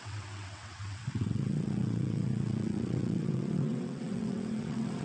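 Water splashing down a small rock garden waterfall into its pool, with a steady hiss. A low engine-like hum comes in loudly about a second in and runs on steadily.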